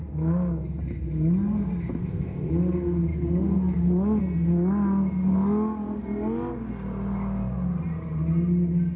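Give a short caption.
Lamborghini Huracán EVO's V10 revving up and down over and over as the car drifts around cones, with tyres squealing and skidding on the tarmac.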